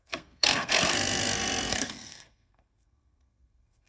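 DeWalt cordless impact running in one burst of about two seconds, with a short blip just before, spinning off a 13 mm nut that holds the factory frame-mounted fuel lift pump.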